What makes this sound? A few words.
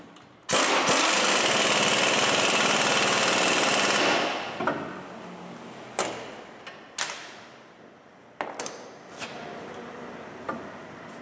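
air tool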